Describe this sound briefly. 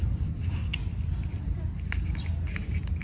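Paper being handled and folded by hand: irregular small crinkles and clicks over a steady low rumble.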